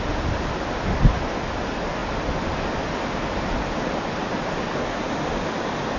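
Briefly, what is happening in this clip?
Steady rushing of river water.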